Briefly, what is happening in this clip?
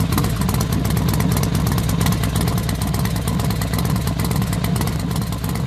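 Motorcycle engine noise, loud and steady, with a fast pulsing rattle.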